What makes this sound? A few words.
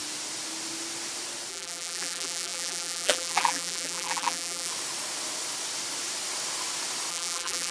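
hiss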